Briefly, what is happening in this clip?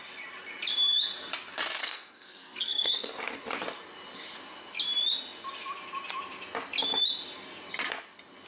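Clicks and knocks of Lansky sharpening hones and their plastic case being handled.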